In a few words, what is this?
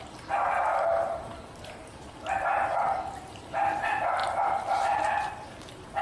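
dog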